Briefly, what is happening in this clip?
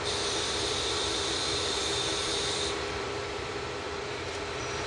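Diesel express train running steadily, with a continuous drone.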